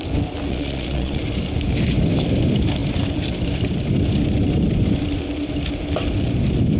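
Mountain bike being ridden over a rough dirt and concrete path, heard from a camera on the handlebars: a steady low rumble of tyres and wind on the microphone, with a few sharp rattling clicks from the bike.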